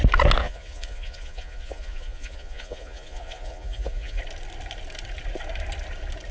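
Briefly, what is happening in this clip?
Muffled underwater sound picked up by a camera in a waterproof housing: a steady low rumble with a faint hum and scattered clicks.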